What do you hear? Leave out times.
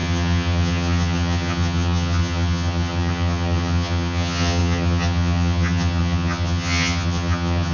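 Hand-embroidery needle and gold thread working through taut fabric: scattered light ticks, with a few short rasps of thread being drawn through. A steady low hum runs underneath.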